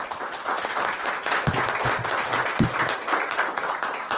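Audience applauding with many hands clapping, fading out near the end.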